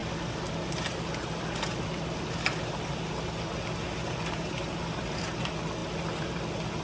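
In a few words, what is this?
scissors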